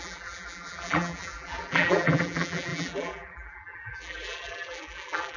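Sharp plastic knocks and rubbing as a washing machine's water inlet valve is handled in its plastic mounting under the top panel; the loudest knock comes about one and a half seconds in.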